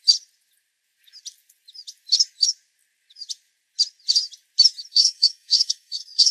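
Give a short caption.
Sparrows chirping.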